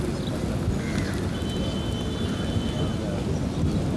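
Outdoor wind rumbling on the microphone, with two dull thumps of footballers' feet on grass, about a second in and near the end.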